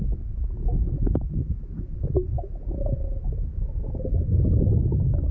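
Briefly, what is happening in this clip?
Muffled underwater rumbling of water moving against a submerged camera as it is carried along, with a few small clicks and knocks.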